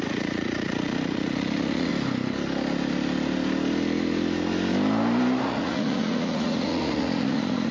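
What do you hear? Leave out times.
Husqvarna FE450 dirt bike's single-cylinder four-stroke engine running under way, its pitch rising and falling with the throttle.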